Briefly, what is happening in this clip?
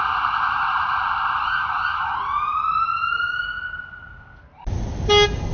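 Ambulance siren.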